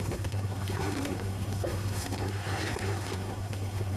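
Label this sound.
fishing reel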